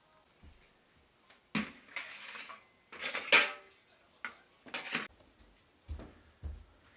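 Bowls, plates and metal spoons clinking and clattering, with a sharp ringing metal clank about three seconds in, then a few softer knocks and low thuds.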